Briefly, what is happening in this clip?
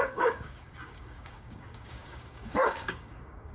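Dog barking during play.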